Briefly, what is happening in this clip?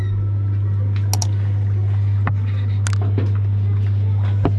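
Pedicure spa chair's motor running with a steady low hum.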